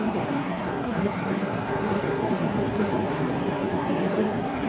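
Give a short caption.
Motorboat engine running steadily under way, a constant drone.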